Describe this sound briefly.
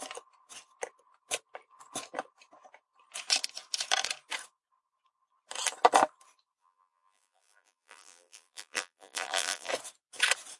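Small metal-tool handling noises from hand soldering of surface-mount parts: bursts of light clicking and scraping as tweezers and the soldering iron tip work on a printed circuit board on a wooden tabletop.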